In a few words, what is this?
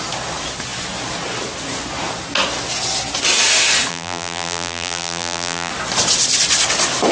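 paintbrush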